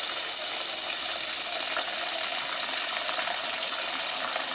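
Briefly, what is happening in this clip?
Kitchen tap running into a glass measuring cup in a sink, the stream splashing as the cup fills.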